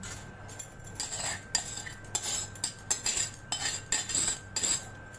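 Steel pan held in a pan gripper knocking and scraping against a steel mesh strainer in a run of irregular metallic clinks and clanks, as the last boiled corn kernels are tipped out to drain. The clanks start about half a second in and stop about a second before the end.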